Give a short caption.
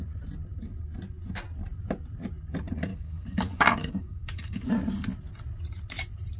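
Small clicks, taps and light scraping of plastic and metal parts being handled as a cooling fan is taken off a graphics card's heat sink, with a few louder clicks, over a steady low hum.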